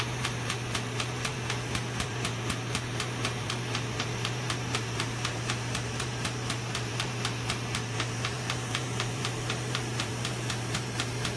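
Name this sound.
laser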